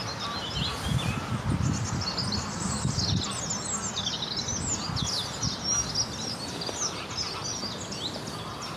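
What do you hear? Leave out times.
A chorus of small songbirds singing and chirping at once, many overlapping short phrases and trills.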